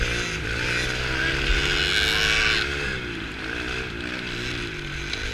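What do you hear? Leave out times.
65cc two-stroke motocross bike engine under the rider, revving up and dropping back again and again as it is ridden around a dirt track.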